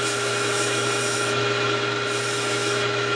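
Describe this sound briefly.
Small lathe running with a steady hum, while a pointed hand tool scrapes the face of the spinning wooden wheel in several spells, scoring the line between tire and rim.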